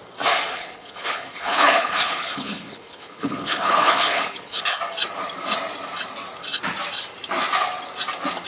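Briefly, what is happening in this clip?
Irregular light clicks and rubbing as a bolt is unscrewed by hand from an outboard motor's metal lower-unit housing, with fingers scraping against the casing.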